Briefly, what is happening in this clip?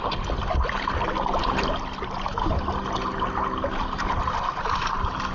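River current flowing and gurgling around a wading angler, with a few soft knocks, while a hooked American shad splashes at the surface on a Spey rod.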